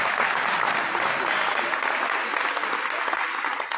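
Congregation applauding, a dense patter of many hands clapping that thins out and fades near the end.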